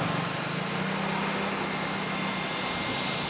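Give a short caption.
Steady jet aircraft noise, a high whine over a rumbling hum.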